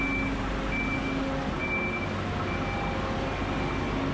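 Travel lift moving under load: its warning beeper repeats a short high beep about once a second over the steady drone of its engine.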